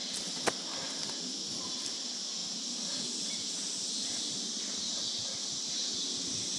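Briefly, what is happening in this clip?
Steady high-pitched chorus of insects, with a few faint short chirps.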